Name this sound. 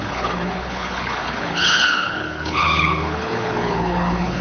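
car tyres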